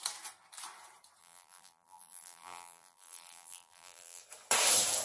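Long latex modelling balloons being handled and twisted: faint squeaks and rubbing, then a sudden loud rush of rubbing noise about five seconds in.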